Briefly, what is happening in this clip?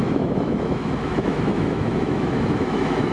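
JCB 3DX backhoe loader's diesel engine running steadily under load as the front bucket pushes and levels soil.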